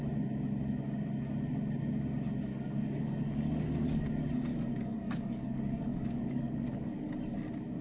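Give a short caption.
Fendt 818 Vario tractor engine running steadily, heard from inside the cab while the tractor turns at the field's edge during ploughing.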